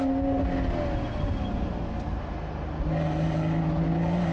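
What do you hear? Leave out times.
BMW turbocharged straight-six heard from inside the cabin while lapping a track: the engine note climbs steadily in pitch through several long pulls and drops abruptly between them as the driver shifts or lifts for corners, over steady tyre and wind noise.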